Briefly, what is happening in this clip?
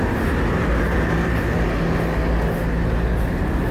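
Steady city street traffic: cars and other road vehicles running past, with a continuous low engine sound.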